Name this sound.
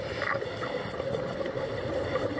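scuba regulator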